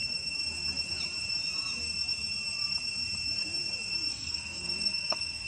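Steady, high-pitched insect drone: one unbroken tone with a higher overtone above it, over a faint low rumble. A single sharp click comes about five seconds in.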